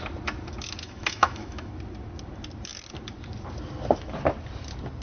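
Irregular clicks and metallic clacks of a ratchet wrench turning the serpentine belt tensioner on a BMW E36 M3 engine while the belt is slipped on. The louder clacks come about one second and about three seconds in.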